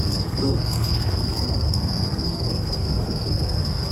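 Night insects trilling: a steady, high-pitched, finely pulsing chirr, heard over a low steady rumble.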